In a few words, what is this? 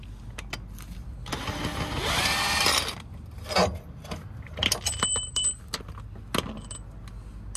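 power tool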